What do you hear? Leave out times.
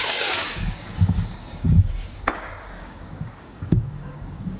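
A firework rocket going up with a rushing hiss that falls away in pitch.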